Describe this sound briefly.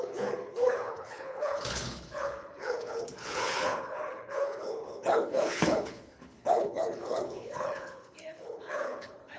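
Many shelter dogs barking, yipping and whining over one another in a continuous, echoing din.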